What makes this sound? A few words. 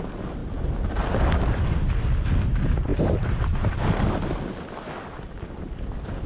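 wind noise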